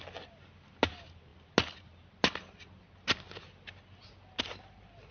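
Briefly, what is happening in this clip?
A digging tool chopping into soil matted with lalang grass roots.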